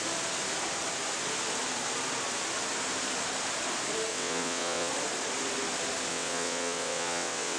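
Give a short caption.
Small man-made rock waterfall splashing in a steady rush of falling water.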